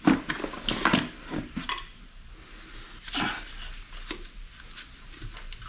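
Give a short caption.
Hand tools and metal parts being handled while working on a vehicle: scattered clicks, scrapes and clunks.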